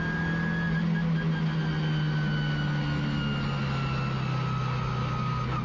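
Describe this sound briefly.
Turbocharged five-cylinder engine of an Audi S2-R race car, heard from inside the car, pulling at steady revs.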